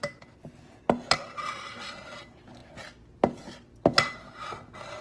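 Metal spoon scraping and clinking against a stainless steel mixing bowl, scooping the last of the cupcake batter from near the bottom of the bowl. Several sharp clinks with short ringing stand out: about a second in, and twice more after three seconds.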